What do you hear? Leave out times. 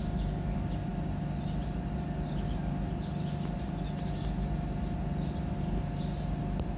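Outdoor background ambience.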